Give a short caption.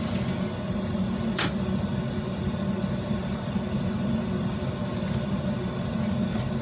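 A steady machine hum, like a running fan or appliance. A few sharp clicks stand out over it.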